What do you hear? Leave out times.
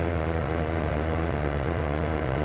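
Diesel-hauled train running past, a steady low rumble of locomotive engines and rolling cars, broken by a few abrupt cuts.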